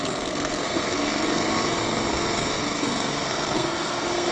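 Jensen 75 toy steam engine running at speed, a fast, even mechanical beat with a steam hiss, as it drives a small stepper-motor generator; it grows a little louder over the first second or so, then holds steady.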